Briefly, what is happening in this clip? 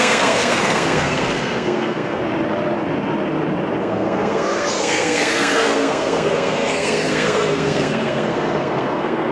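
A pack of late model stock cars racing on a short oval, their V8 engines rising and falling in pitch as they run through the turns. The sound swells several times as the field passes close by.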